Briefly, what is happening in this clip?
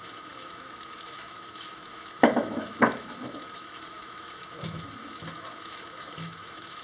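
3D-printed wind-up fan running on its tape-measure spring, its gear train and blade giving a steady faint whir.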